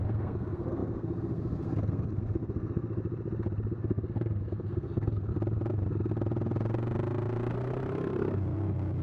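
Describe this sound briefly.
Z200S motorcycle exhaust through an SC Project aftermarket muffler on a 51 mm elbow pipe, running at steady low revs while riding.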